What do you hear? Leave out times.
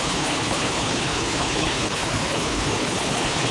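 River water pouring over a concrete weir into the pool below: a steady, unbroken rush of white water.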